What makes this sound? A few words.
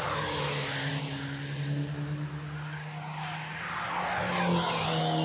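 car engine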